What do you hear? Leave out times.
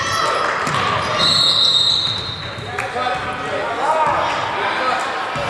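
A basketball being dribbled on a hardwood gym floor, with short bouncing thuds. Players and spectators call out and chatter, echoing in the large gym.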